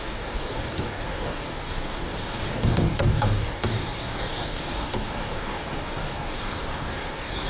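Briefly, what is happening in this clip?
Outdoor birdsong: a small bird repeats high chirping phrases over a steady background.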